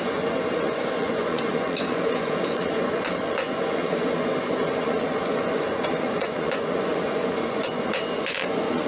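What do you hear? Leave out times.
Hand hammer striking a hot quarter-inch round steel bar on a steel block anvil.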